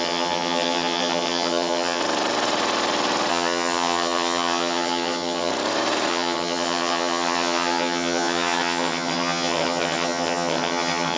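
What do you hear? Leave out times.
Two-stroke 3 hp Tecumseh engine of a two-man post hole auger starting up: two brief sputters.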